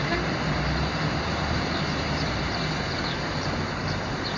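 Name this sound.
engine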